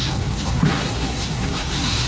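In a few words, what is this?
pencil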